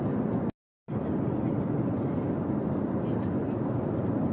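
Steady roar of a jet airliner's cabin: engine and rushing-air noise. It cuts out completely for about a third of a second near the start.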